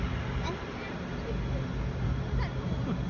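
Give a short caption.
Amusement ride in motion: a steady low rumble and hum of its machinery, with noise rushing over the open-air seats.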